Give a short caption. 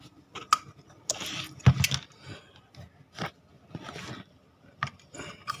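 Metal parts of a vacuum cleaner motor being handled on a workbench: irregular clicks, knocks and scrapes of the sheet-metal fan housing and impeller.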